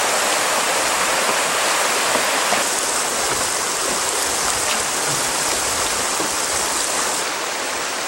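Shallow river rapids rushing steadily, a continuous hiss of water over rocks that shifts slightly in tone about two and a half seconds in and again near the end.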